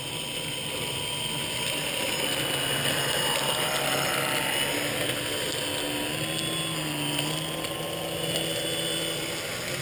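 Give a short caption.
Electric motor and propeller of a Multiplex FunCub RC model plane whining as it lands and taxis in close. The whine grows louder and climbs slightly in pitch.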